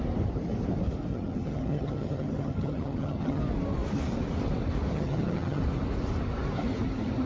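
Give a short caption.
Twin outboard motors on a center-console boat running at speed through choppy water.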